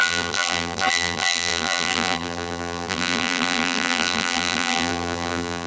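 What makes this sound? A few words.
rasp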